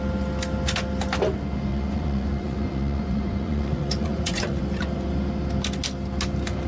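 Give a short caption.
Hydraulic scrap metal baler running with a steady hum.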